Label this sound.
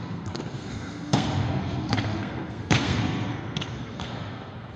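football kick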